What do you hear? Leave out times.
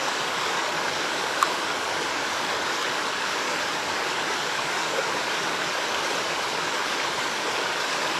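A stream running steadily.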